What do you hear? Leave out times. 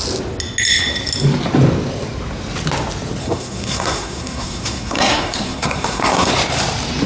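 Scattered handling sounds and footsteps.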